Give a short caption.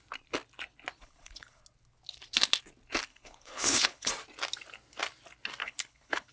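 Close-miked eating of sauce-coated Korean seasoned fried chicken: crunchy bites through the fried coating and chewing, in irregular bursts with louder runs of crunching.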